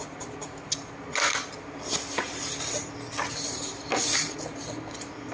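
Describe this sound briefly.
A sheet of drawing paper being picked up and handled, rustling and crackling in a few short bursts.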